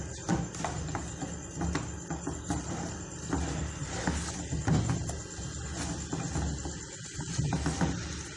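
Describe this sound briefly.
Sauce-coated chicken wings sizzling in a frying pan while a silicone spatula stirs and tosses them, with scattered knocks and scrapes of the spatula against the pan.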